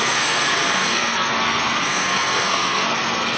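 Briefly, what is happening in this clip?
Electric arc welding: the arc giving a steady hiss over a faint low hum.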